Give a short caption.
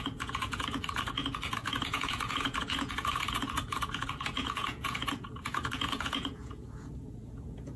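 Fast, continuous typing on an Alice-layout split mechanical keyboard with lubed, filmed, retooled Cherry MX Brown switches and SA-profile keycaps in a frosted acrylic case.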